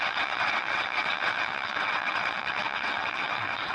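Audience applause, holding steady and then fading away near the end.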